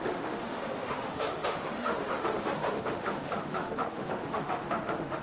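Log flume ride mechanism clacking in a fast regular rhythm, about four clacks a second, over a steady rush of noise from the flume.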